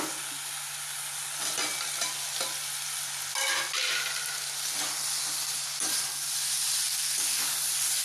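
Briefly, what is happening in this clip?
Boiled eggs, potatoes and tomato masala sizzling in a non-stick wok while a spatula stirs and scrapes them.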